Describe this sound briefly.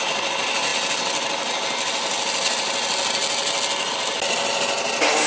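Power tools working wood, in several stretches that change abruptly from one to the next.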